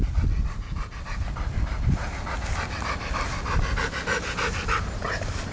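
Ten-week-old Rottweiler puppy panting in a steady run of short breaths.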